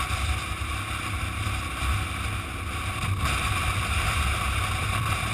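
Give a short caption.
Motorcycle at road speed, heard from a handlebar-mounted camera: a steady rush of wind noise over the engine and tyre drone.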